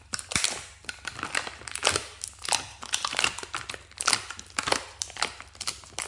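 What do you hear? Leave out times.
Hands stretching, folding and squishing sticky glossy slime, making rapid clicking and crackling sounds.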